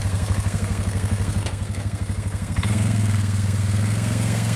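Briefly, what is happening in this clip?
Four-wheeler (ATV) engine running as it is ridden.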